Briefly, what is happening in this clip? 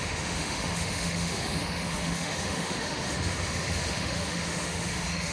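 Boeing C-17 Globemaster III's four turbofan engines running steadily with a constant low hum as the jet manoeuvres at the runway end, heard from a short distance.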